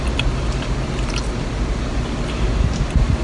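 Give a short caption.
A person chewing a mouthful of a plant-based burger: many small scattered mouth clicks over a steady low hum.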